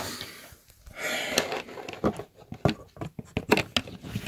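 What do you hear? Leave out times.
Handling noise from a hand-held camera being carried and set down on a workbench: scattered knocks, bumps and rubbing.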